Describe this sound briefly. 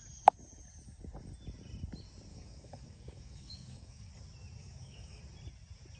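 Wind buffeting the microphone in a steady low rumble, under a thin, steady high drone of insects.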